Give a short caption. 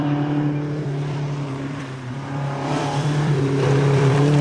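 Rally car engine running hard at high revs on a gravel stage.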